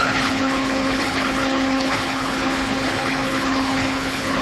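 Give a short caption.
Single facer corrugated board production line running with its stacker: a steady machine hum carrying one strong constant tone, with a few light knocks scattered through.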